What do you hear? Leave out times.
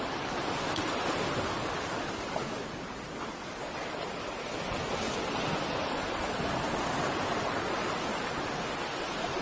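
Steady wash of sea surf on the beach.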